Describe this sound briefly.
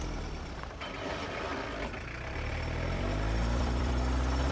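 4x4's engine running under load while driving.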